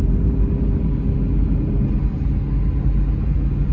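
Steady low road rumble of a car cruising on a concrete highway, heard from inside the cabin: tyre and engine noise with no sudden events. A low steady hum grows a little stronger near the end.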